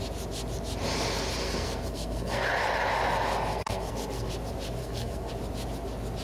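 Fingertips rubbing firmly on skin at the front of the shoulder joint: a faint, quick, rhythmic rubbing. About two seconds in, a louder soft rush of noise lasts a little over a second.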